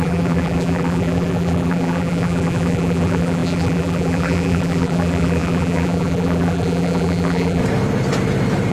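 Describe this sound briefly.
Steady interior running noise of a VLocity diesel multiple unit travelling at speed: a constant low drone.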